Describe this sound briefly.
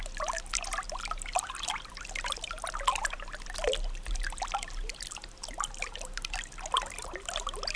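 Water trickling and bubbling continuously, with a low steady hum underneath.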